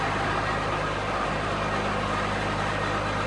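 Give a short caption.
John Deere 4250 tractor's six-cylinder turbocharged diesel engine running steadily.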